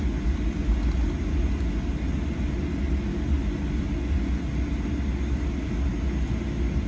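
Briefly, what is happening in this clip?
Steady low rumble and hum inside the cabin of a Boeing 737-800 parked at the gate, with a faint high steady whine over it and no changes throughout.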